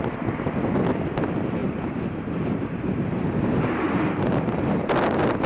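Wind rushing over a phone's microphone at the side window of a moving vehicle, mixed with road noise; the rush surges louder about four and a half seconds in.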